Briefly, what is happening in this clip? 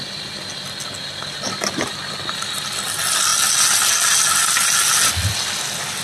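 Onions frying in a clay pot, stirred and scraped with a wooden spatula.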